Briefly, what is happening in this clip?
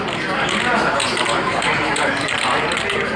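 Poker chips clicking as players handle and shuffle them at the table, many quick clacks scattered throughout, over a low murmur of chatter in the room.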